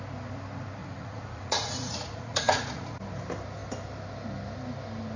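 Metal spatula scraping and clattering in a metal wok of sauce, twice about one and a half seconds in, followed by a few light clinks, over a steady low hum.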